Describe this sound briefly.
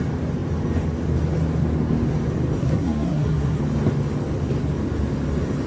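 TGM6 diesel-hydraulic locomotive hauling a train, heard from aboard while moving: a steady engine drone over wheel-on-rail running noise.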